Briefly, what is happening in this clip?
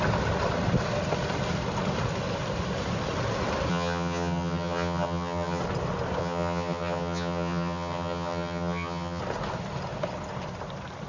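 Small utility cart driving along a dirt road: a steady low rumble of motor and tyres.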